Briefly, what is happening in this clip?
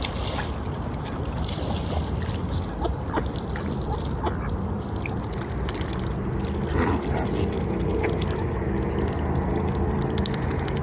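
A swan giving low, soft calls in runs, with scattered small clicks.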